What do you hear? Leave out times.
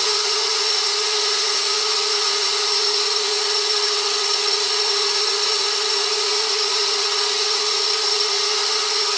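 DeWalt compact router on a Shapeoko 3 CNC, running steadily at full speed with a high, even whine.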